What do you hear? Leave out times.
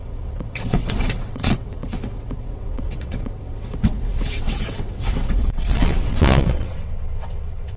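A cardboard box being opened and its packaging handled: rustling, sliding and scraping, broken by knocks.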